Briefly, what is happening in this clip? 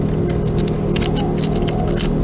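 Small crystals clicking and tapping lightly against each other as they are handled.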